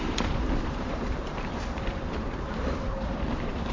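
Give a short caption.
Mountain bike rolling down a dirt trail: tyre noise and wind rumble on the camera microphone.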